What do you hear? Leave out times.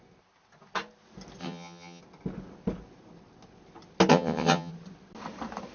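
Cordless drill boring into the hub of a lawnmower engine's finned flywheel.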